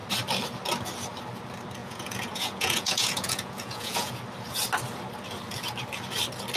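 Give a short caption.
Scissors cutting through heavy drawing paper coated in oil pastel, with irregular short snips and paper rustling as the cut-out is handled.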